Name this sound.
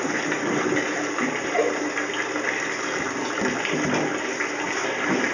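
bathtub tap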